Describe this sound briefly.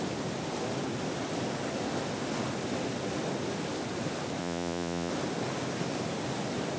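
Rushing whitewater of river rapids: a steady, even rush of water with no breaks.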